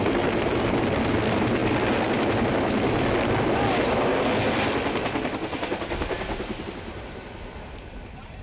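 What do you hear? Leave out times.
A firefighting helicopter passes low overhead, its rotor blades chopping in a rapid, even beat.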